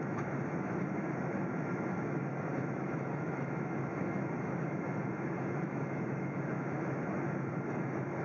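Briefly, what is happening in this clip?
Steady in-cabin noise of a Boeing 777-200 in flight, heard from a window seat: the hum of its GE90 turbofan engines blended with rushing airflow, with a faint steady whine and no change in thrust.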